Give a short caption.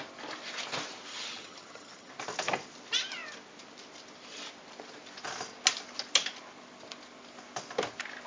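Bengal kittens mewing: short, high-pitched mews that come in small bursts several times.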